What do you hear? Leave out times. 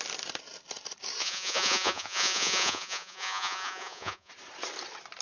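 A cardboard parcel of building-brick parts being opened and unpacked by hand: packing tearing, plastic parts bags crinkling and rustling, and scattered sharp clicks and taps.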